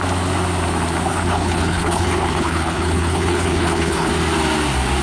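Mitsubishi Colt L300 pickup truck's engine running steadily under load as it climbs a rough gravel slope, its pitch dipping slightly near the end.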